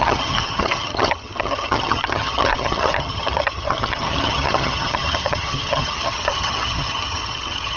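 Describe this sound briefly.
Mountain bike riding down rocky singletrack: tyres crunching over dirt and stones and the bike rattling and clattering over bumps, with many sharp knocks.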